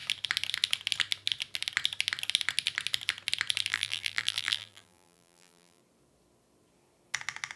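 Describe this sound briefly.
Iron165 R2 custom mechanical keyboard, with lubed Tungsten switches on a polypropylene plate and GMK keycaps, being typed on quickly.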